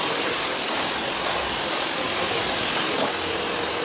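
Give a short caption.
Hand-held hair dryer running steadily, blowing on a client's hair during a blow-dry.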